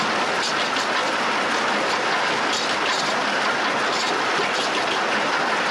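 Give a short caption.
Steam locomotive running, heard from close beside its driving wheels and rods: a loud, steady rush of running gear, wheels on rail and escaping steam, with faint repeated clicks from the track.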